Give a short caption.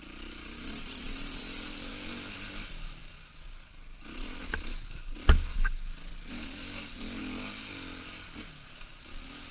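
Suzuki RM-Z450 four-stroke single-cylinder dirt bike engine with an Akrapovič exhaust, revving up and easing off again and again as it climbs a rough, rocky track.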